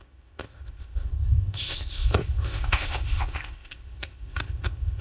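Sticker sheet and backing paper crinkling and rustling as planner stickers are peeled off and pressed onto a paper page, with a sharp tap under half a second in and a few light clicks near the end. A low rumble of handling on the desk runs beneath.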